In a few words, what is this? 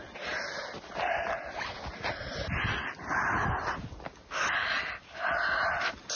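breathing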